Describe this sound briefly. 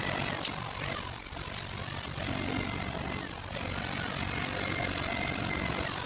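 Tractor-type forklift engine running steadily as the forklift moves and sets down a load.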